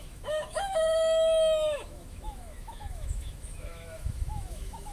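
A rooster crowing once: a single long call held for about a second and a half, then dropping off. Short falling chirps from another bird repeat around it, a few each second.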